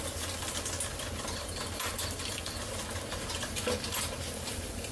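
Charcoal rotisserie grill: a few scattered sharp clicks and pops from the hot coals and metal skewers over a low steady hum of small electric fans blowing on the fire.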